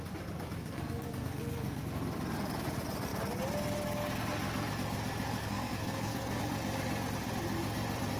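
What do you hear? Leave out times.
Vespa Sprint's two-stroke single-cylinder engine running steadily.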